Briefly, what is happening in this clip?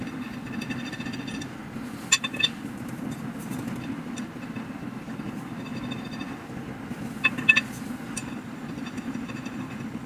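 Long white metal tubes of a flat-pack frame clinking together as they are handled, three short knocks that ring briefly, over a steady low hum.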